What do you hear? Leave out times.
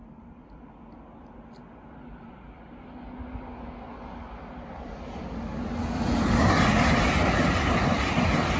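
LNER Class 801 Azuma electric train passing the level crossing at speed.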